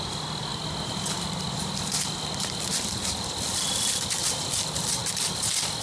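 White-tailed deer stepping through dry fallen leaves: irregular crunching and rustling footfalls that grow denser in the second half, the loudest about five and a half seconds in.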